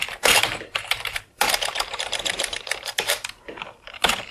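Typing on a computer keyboard in quick bursts: a sharp keystroke about half a second in, a fast run of keys from about one and a half to three and a half seconds, and a few more strokes near the end.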